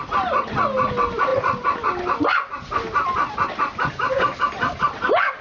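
Puppies whimpering and yipping: whines that slide up and down in pitch, with a sharp rising yelp about midway and again near the end, over a fast, even run of squeaky chirps, about six a second.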